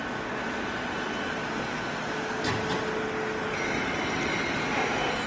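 Renfe Cercanías electric commuter train rolling slowly in towards the platform: a steady rumble with faint high whining tones, and a single clack about two and a half seconds in.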